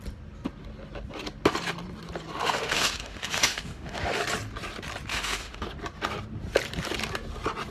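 Sealed plastic bags of toy building bricks crinkling and rustling as they are tipped out of a cardboard box onto a table, in a series of loud rustles with a few sharp knocks of bags landing.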